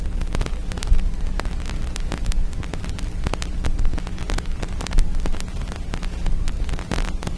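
Vinyl record surface noise: a steady crackle with frequent sharp clicks and pops from the stylus in the groove, over a low steady hum, with louder bursts of crackle recurring about every second and a half.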